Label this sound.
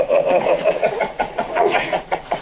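fight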